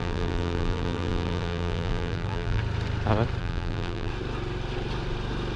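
Small 110 cc cub-style motorcycle engine running steadily while riding on a sandy dirt road, heard from the rider's seat; the engine note shifts about halfway through.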